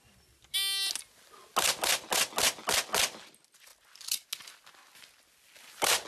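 A shot timer gives its start beep, and about a second later six gunshots are fired in a quick string, roughly a quarter second apart. After a pause of nearly three seconds, two more shots follow near the end.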